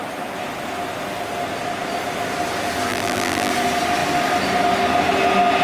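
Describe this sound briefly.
KTT through train, a red locomotive hauling double-deck coaches, approaching and running through the station without stopping. It grows steadily louder as it reaches the platform, with a steady whine over the running noise.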